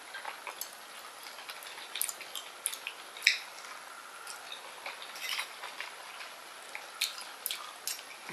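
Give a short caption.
Small metal fork clicking and scraping on grilled oyster shells, with soft mouth and eating sounds between the clicks.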